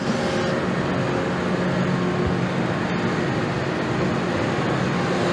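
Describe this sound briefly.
Caterpillar 329E excavator's diesel engine running steadily as the bucket swings over the spoil, with a steady low hum.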